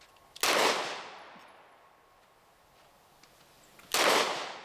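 Two 9mm shots from a Canik Mete MC9 pistol, about three and a half seconds apart. Each is a sharp crack with an echo that dies away over about a second.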